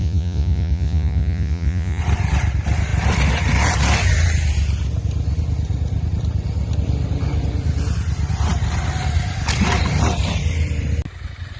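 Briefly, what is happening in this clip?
Adventure motorcycle's engine revving and running hard off-road, its pitch rising and falling with repeated throttle blips and a few choppy on-off bursts.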